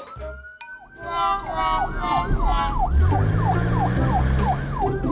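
A siren yelping in rapid rising-and-falling sweeps, about three a second, after a rising start. A low steady hum joins about two and a half seconds in.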